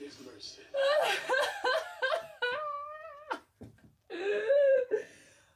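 A woman laughing loudly and high-pitched, in a long bout starting about a second in and a shorter one near the end.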